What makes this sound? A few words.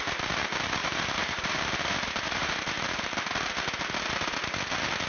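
firecrackers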